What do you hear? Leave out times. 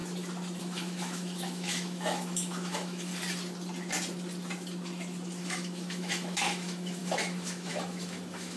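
Dogs chewing and gnawing raw meat on the bone: faint, scattered wet clicks and smacks.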